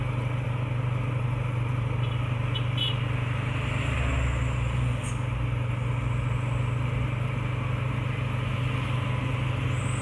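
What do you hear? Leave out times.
A motorcycle running steadily at cruising speed: an even engine drone with road noise.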